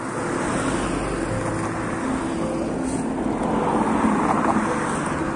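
Road traffic: a motor vehicle driving past close by, its engine and tyre noise swelling to the loudest point about three and a half to four and a half seconds in.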